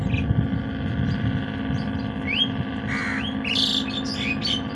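Crows cawing and other birds chirping in a run of short calls from about halfway in, over a steady low drone of distant boat engines.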